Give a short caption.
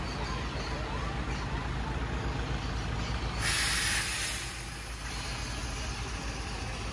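Diesel engine of a midi coach running as the bus pulls away.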